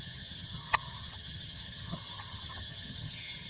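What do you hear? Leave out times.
A steady high-pitched insect whine without a break.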